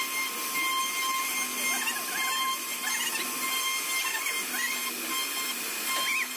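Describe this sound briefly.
CNC router spindle running at speed with its bit carving a relief pattern into a wooden panel: a steady high whine over the noise of the cut.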